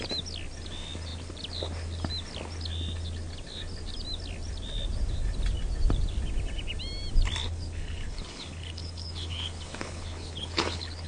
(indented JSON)
{
  "title": "Otterburn Artillery Range - armored field post",
  "date": "2010-06-15 13:52:00",
  "description": "Birds and single blast at checkpoint near gated road at Cocklaw Green.",
  "latitude": "55.31",
  "longitude": "-2.22",
  "altitude": "301",
  "timezone": "Europe/London"
}